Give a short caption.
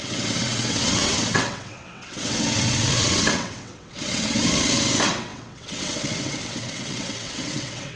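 Jack single-needle industrial sewing machine stitching fabric in stop-start runs.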